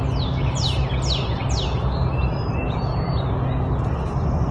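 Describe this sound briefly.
Backyard songbirds chirping and singing, with several runs of quick downward-sweeping notes, over a steady low background rumble.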